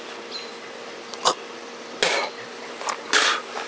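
Liquid squeezed from a sodden lump splashing into an open mouth in a few short wet bursts, over a faint steady hum.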